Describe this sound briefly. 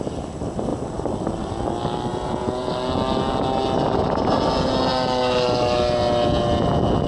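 Two-cylinder petrol engine of a radio-controlled P-51 Mustang scale model in flight.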